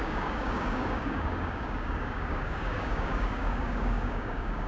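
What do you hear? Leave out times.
Steady road traffic noise from a busy city street, cars passing continuously.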